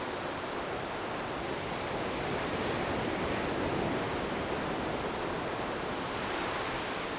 In the beach, Sound of the waves
Zoom H6 MS+ Rode NT4
Yilan County, Taiwan, 27 July 2014, 14:57